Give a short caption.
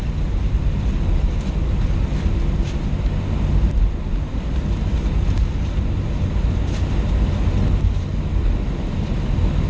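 Airbus A320 cabin noise heard from a window seat while rolling slowly on the ground: a steady, loud low rumble of the jet engines and wheels.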